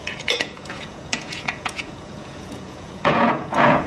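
A seasoning container being handled and used over fish: a few light clicks and taps, then two short, rough bursts of seasoning being shaken or ground out, a little over three seconds in.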